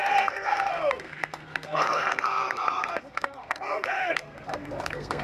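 Small sideline crowd of spectators and teammates cheering and yelling, with scattered rapid clapping, in celebration of a player's run.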